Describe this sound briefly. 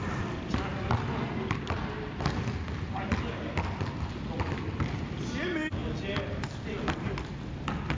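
Basketballs bouncing on a hardwood gym floor: many irregular thuds throughout, with occasional short high squeaks among them.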